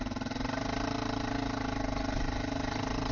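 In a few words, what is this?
motorcycle engine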